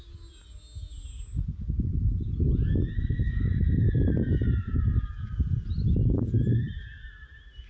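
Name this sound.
electric motor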